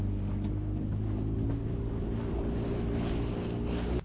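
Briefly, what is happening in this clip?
A small outboard motor on an inflatable dinghy runs steadily under way, with wind buffeting the microphone.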